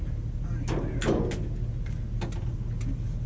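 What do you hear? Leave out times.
Sharp clicks and knocks from the underhood work light's plastic housing and magnetic end bases being handled and set against the steel underside of a truck hood, several in small groups, over a steady low hum.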